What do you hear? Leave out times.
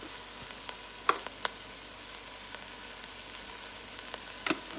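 Rice, still wet from washing, sizzling with onions in oil in a stainless steel pot, a steady faint hiss.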